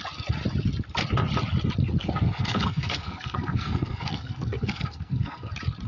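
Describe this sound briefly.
Outrigger boat under way through choppy sea: water splashing and rushing along the hull and bamboo outrigger, in uneven bursts.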